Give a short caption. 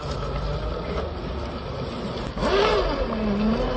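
Traxxas TRX-4 RC rock crawler's Hobbywing Fusion brushless motor and two-speed gearbox whining as it crawls over rocks.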